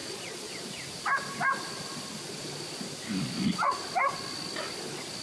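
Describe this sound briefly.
Dog barking.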